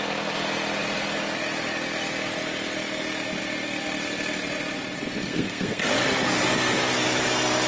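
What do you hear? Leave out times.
Woodland Mills HM122 bandsaw mill running.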